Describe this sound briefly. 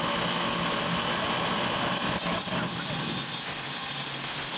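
Walk-behind concrete saw, a small gasoline engine belt-driving a water-cooled blade, running steadily as the blade cuts a joint into a concrete slab.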